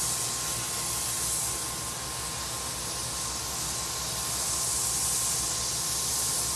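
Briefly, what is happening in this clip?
Demolition site ambience: a steady low machine rumble with a constant hiss and a thin, unchanging high whine over it.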